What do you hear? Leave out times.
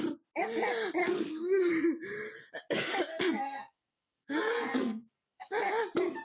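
Two-month-old baby cooing and gurgling: a string of short, pitched vocal sounds with gliding pitch and brief pauses between them.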